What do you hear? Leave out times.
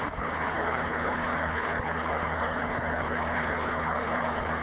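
Fiat Abarth 595's 1.4-litre turbocharged four-cylinder exhaust droning steadily at constant motorway cruising speed, with wind noise rushing over the rear-mounted microphone.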